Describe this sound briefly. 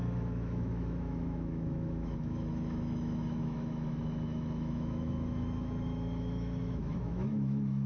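Sprint Race Camaro race car's V6 engine heard from inside the cockpit, running hard at a steady high pitch.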